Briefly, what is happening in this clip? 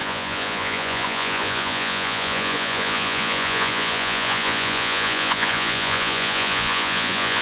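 Forest stream running steadily over rocks, with a few light clicks of peeled shallots dropped into a metal frying pan.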